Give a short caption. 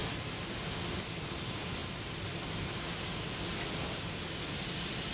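Trumpf LiftMaster Compact sheet loader running on a laser cutting machine as its suction-cup frame travels and lowers onto a sheet: a steady air hiss over a low machine hum, with occasional short clicks.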